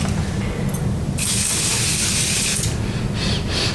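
Aerosol can of thermal spring water face mist spraying: one steady hiss about a second and a half long, starting about one and a half seconds in.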